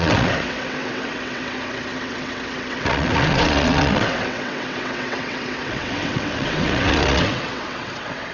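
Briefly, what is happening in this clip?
2017 Jeep Renegade Trailhawk's four-cylinder engine revving up and down in about five bursts as it pushes through deep snow, with a steady lower drone between the bursts.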